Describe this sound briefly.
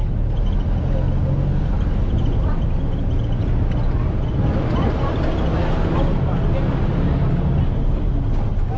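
City bus running, heard from inside the passenger cabin.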